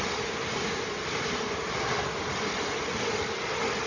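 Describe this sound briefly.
Great Northern Class 387 electric multiple unit passing through the station without stopping.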